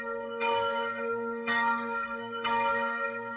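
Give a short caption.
Church bell ringing.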